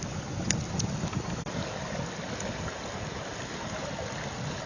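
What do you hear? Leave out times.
Open campfire of wood and bamboo crackling, with many scattered sharp pops over a steady hiss.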